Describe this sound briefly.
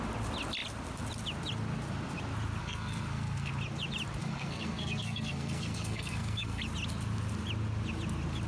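Young backyard chickens peeping and clucking: many short, high chirps in quick succession.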